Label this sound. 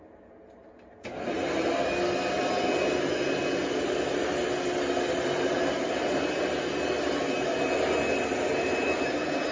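vacuum cleaner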